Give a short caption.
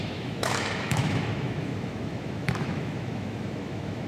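A basketball bouncing and striking in a hall with a wooden court: four sharp impacts that echo.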